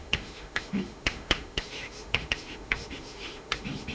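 Chalk writing on a blackboard: irregular sharp taps as the chalk strikes the board, several a second, with short scratches of the stroke between them.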